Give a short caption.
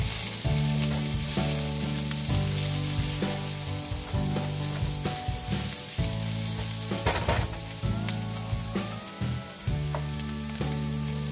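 Chopped garlic and onion sizzling in hot olive oil in a nonstick frying pan, with a spatula stirring and scraping through them, making scattered clicks against the pan.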